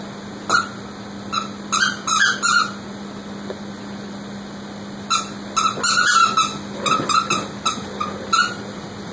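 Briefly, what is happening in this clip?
Squeaky dog toy squeaking in short, quick runs as a German Shorthaired Pointer puppy chews it: single squeaks.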